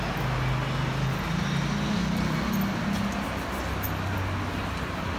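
City street traffic: a steady hum of passing vehicles with a low engine drone that rises and falls in pitch.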